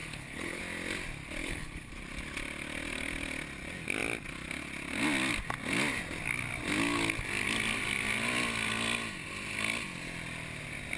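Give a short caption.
Dirt bike engine heard from on the bike, revving up and down over and over as it is ridden across sand dunes.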